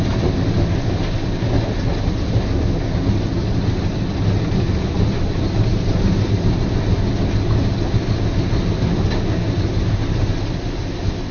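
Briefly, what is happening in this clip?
Albach Diamant 2000 wood chipper running under load as it chips a grapple bundle of softwood logs: a dense, steady mechanical rumble heard from the operator's cab.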